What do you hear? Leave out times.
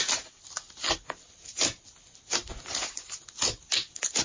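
Hands squishing and mixing glossy slime: sticky crackling and popping clicks in bursts, broken by a few short pauses.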